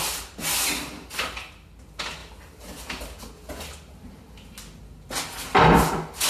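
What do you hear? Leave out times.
A cast iron radiator being levered with a pry bar on wooden blocks and boards: irregular scraping, creaking and knocking of wood and metal.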